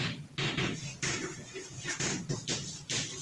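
Chalk knocking and scraping against a chalkboard as figures are written: a string of about seven short, sharp taps at an uneven pace.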